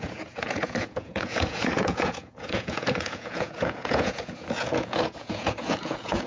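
Toy packaging being handled and opened: the cardboard box and its clear plastic window crinkle and rustle, with many small clicks and scrapes.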